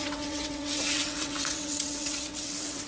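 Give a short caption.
A square of plain 80 g printer paper being folded by hand: faint scattered crinkles, soft rubs and light taps as the paper is shifted and creased.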